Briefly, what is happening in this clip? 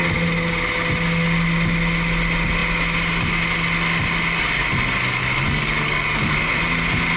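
Go-kart engine heard on board at racing speed under a steady rushing noise.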